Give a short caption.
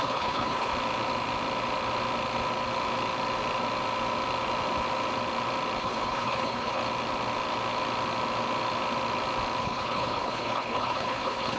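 Refrigerant recovery machine running steadily, its compressor pulling refrigerant out of an air conditioner and pushing it into a recovery tank, with a constant hum and whine.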